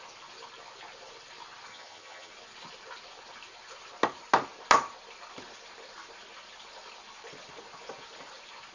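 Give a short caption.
Sharp knocks of a tool striking wood, in irregular groups.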